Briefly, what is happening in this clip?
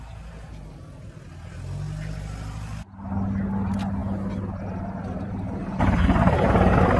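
Engine noise on an airfield flight line: a steady, low-pitched droning hum.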